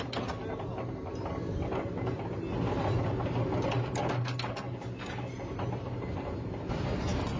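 Workshop machinery running with a steady low hum, with clusters of sharp metallic clicks and clinks of steel parts, the busiest about three to four and a half seconds in.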